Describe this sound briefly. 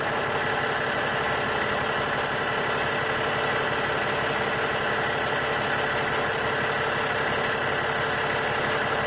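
Cummins ISX 525 inline-six diesel engine of a Kenworth T660 idling steadily.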